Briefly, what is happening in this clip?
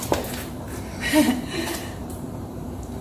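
A few sharp clicks from a hand staple gun pressed against the back of a picture frame, driving staples through the canvas stretcher into the moulding.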